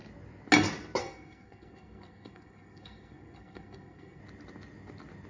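Two sharp metallic clanks of a cooking utensil striking a metal pan about a second in, the first louder, each ringing briefly, then the faint crackle of chicken simmering in thickened sauce.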